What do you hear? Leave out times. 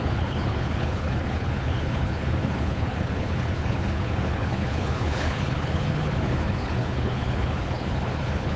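City traffic heard from inside a moving taxi: a steady low engine and road hum.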